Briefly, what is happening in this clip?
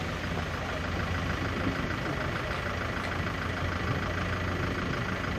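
Motor launch engine running steadily at an even, unchanging pitch, heard from on board.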